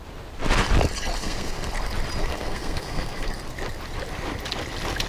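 Water splashing as a hooked rock bass thrashes at the surface while being reeled in, starting suddenly and loudly under a second in and continuing in smaller splashes.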